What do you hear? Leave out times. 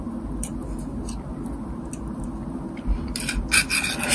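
Metal fork and spoon twirling spaghetti on a ceramic plate.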